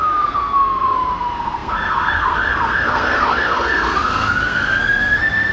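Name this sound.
fire engine siren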